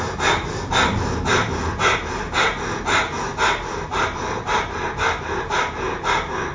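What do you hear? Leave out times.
Kundalini breath of fire.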